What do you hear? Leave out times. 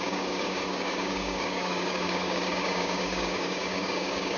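Hand-held stick blender running at a steady speed in a tall jar, blitzing chimichurri herbs and vinegar to a fine mince.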